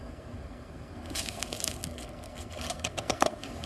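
A page of a hardcover picture book being turned by hand: faint paper rustling and crinkling with small ticks, starting about a second in and dying away just before the end.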